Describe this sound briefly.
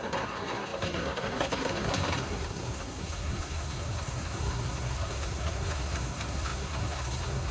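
1985 Chevy C10 truck engine running on fuel poured from a bottle into the carburetor.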